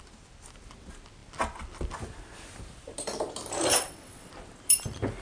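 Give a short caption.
Glass mosaic tiles clinking and ticking as they are set and shifted by hand into thinset mortar.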